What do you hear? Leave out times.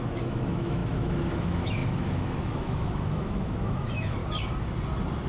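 Steady low mechanical rumble, with several short high chirps scattered through it.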